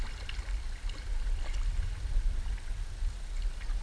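Canoe paddle strokes on a slow river: light splashing and dripping from the paddle as scattered small ticks, over a steady low rumble.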